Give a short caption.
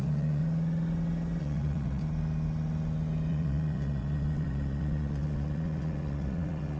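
1995 Toyota HiAce KZH106's 1KZ-TE turbodiesel engine heard from inside the cab while driving, over a steady low road rumble.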